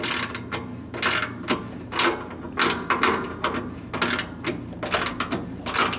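17 mm ratcheting wrench clicking in short, irregular strokes as it works a tight nut in a cramped spot between the truck's frame and oil pan.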